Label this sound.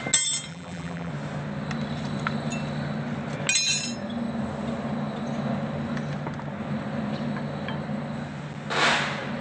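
metal tapping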